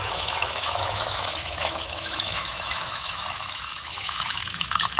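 Water pouring in a steady stream into an aluminium pressure cooker full of dal and chopped vegetables, splashing into the rising water. A few brief sharper sounds come near the end.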